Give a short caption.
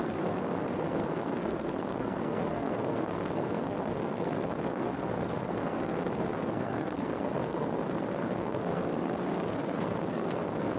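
Steady noise of an Airbus airliner's jet engines and rushing air heard inside the passenger cabin during the climb after takeoff.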